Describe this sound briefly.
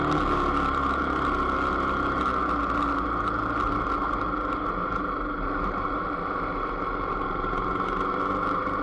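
Motorcycle engine running steadily at low speed.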